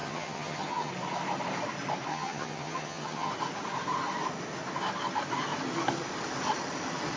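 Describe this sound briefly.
Tri-ang model train of green wagons running past on the track.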